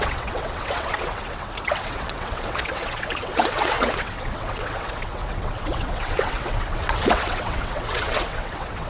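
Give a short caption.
Shallow stream running over stones and leaves.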